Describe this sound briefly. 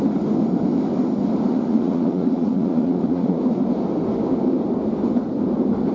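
Class 483 electric train (ex-London Underground 1938 tube stock) running along the line, heard inside the carriage: a loud, steady noise of the train in motion, with wheels on the rails.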